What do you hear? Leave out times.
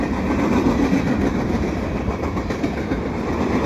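Freight train cars, mostly covered hoppers, rolling past close by.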